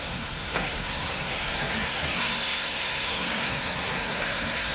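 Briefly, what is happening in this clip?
Steam locomotive venting steam with a loud, steady hiss over a low rumble, with a few sharp clicks.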